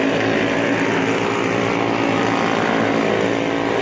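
Junior sprint car engines running at speed as the cars lap the track, a steady drone of overlapping engine notes.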